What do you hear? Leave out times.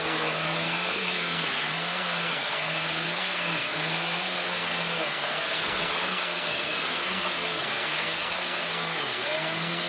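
Upright vacuum cleaner running on carpet, a loud steady noise with a pitched tone that repeatedly dips and wavers.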